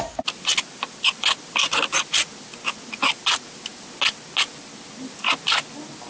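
Metal palette knife scraping and tapping against a canvas and plastic sheet as it works thick acrylic paint: a string of short, irregular scratches and taps, about two a second.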